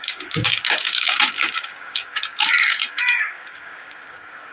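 Crisp papad crackling and snapping as fingers crush it into rice on a stainless steel plate, with small metallic clicks of fingers against the steel. The crackles come thick in the first second and a half, with one more cluster near the middle.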